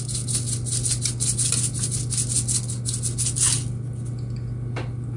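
A spice jar of dried herbs shaken rapidly over a chicken, a fast even rattle that stops about three and a half seconds in, with a single click later, over a low steady hum.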